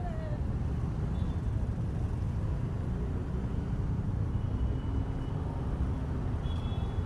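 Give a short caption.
Steady road traffic noise, a continuous low rumble, with faint voices and a few brief higher tones over it.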